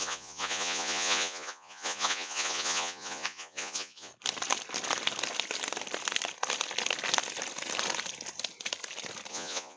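Tilapia flopping and slapping on a wet concrete floor: a dense, irregular patter of wet slaps and crackles.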